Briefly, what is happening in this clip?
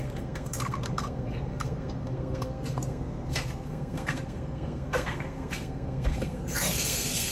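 Kitchen counter sounds off camera: scattered faint clicks and taps over a low steady hum.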